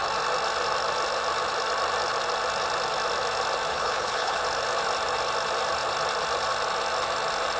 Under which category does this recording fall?
Sound effects > Objects / House appliances